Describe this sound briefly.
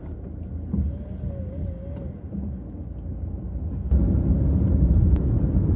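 Car in motion heard from inside the cabin.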